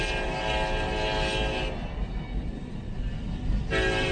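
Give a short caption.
A horn sounds a chord in two long blasts.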